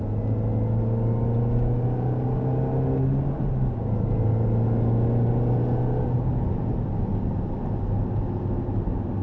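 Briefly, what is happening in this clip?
In-cabin sound of a 2005 Mini Cooper S (R53) and its supercharged 1.6-litre four-cylinder: the engine idles.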